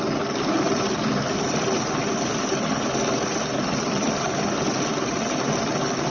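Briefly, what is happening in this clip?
De'Longhi PrimaDonna Elite espresso machine frothing milk in its milk carafe.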